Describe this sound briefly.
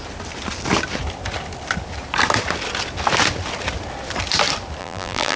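Dry dead wooden poles and sticks knocking and clattering as they are set against a lean-to shelter frame, with brittle twigs cracking. About a dozen sharp knocks at irregular intervals.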